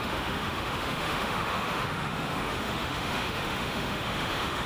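Helicopter in flight, heard from a camera mounted on the outside of the fuselage: a steady, loud rush of wind on the microphone over the helicopter's engine and rotor noise.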